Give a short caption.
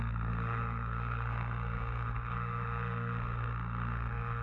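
Sea-Doo XP personal watercraft running at a steady speed: a constant low engine drone with water and wind rushing past, unchanging throughout.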